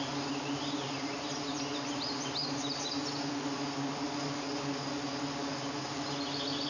South Frontenac, ON, Canada - Black Locust tree with bees & birds
An enormous black locust tree covered in white blossoms, being enjoyed by thousands of bees. Zoom H2n underneath tree, facing upwards. Birds sing. An airplane passes. Screen doors are heard in the distance.
Battersea, ON, Canada, 4 June 2016